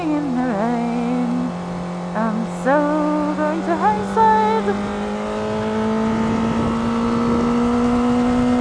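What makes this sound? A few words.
motorcycle engine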